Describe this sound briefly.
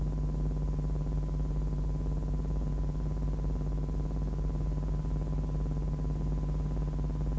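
Steady low electrical hum with a thin constant tone and hiss, unchanging throughout: no sound of the scene itself, only noise from the transfer of silent film.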